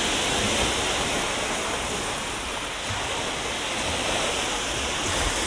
Kukuliškiai, Lithuania, on Dutchmans Cap
Standing on a highest place on Lithuanian seashore: so called The Dutchman's Cap. Just after a heavy rain, so there were rare 10 minutes to be alone on this tourists place. Sennheiser Ambeo headset.
Klaipėdos rajono savivaldybė, Klaipėdos apskritis, Lietuva, 2 July 2021, 14:30